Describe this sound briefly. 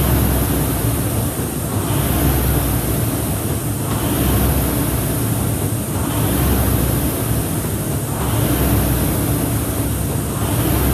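Concept2 indoor rower's air-resistance flywheel whooshing.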